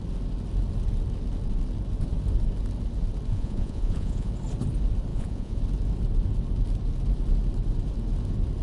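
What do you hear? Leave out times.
Car heard from inside the cabin in heavy rain.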